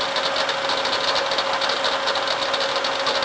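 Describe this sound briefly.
Small metal lathe running steadily with a steady hum, its chuck spinning a brass gear while a high-speed-steel boring bar bores out the gear's centre.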